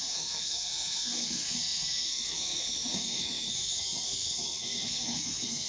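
Compressed-air gravity-feed spray gun hissing steadily as it sprays paint onto a car body panel.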